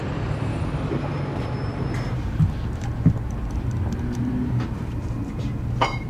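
Low, steady hum of background ambience with a few faint knocks, then one sharp glass clink near the end as a bottle is taken from a shop's drinks shelf.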